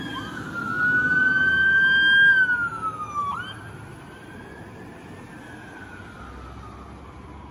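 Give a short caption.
Fire engine's diesel engine running and pulling away.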